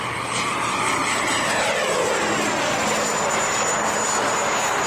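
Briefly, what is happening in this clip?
E-flite F-18's 80mm electric ducted fan whining as the model jet flies overhead.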